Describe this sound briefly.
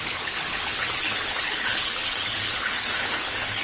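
A steady rushing hiss at an even level, with a few faint knocks as pieces of mutton are laid into a steel pot.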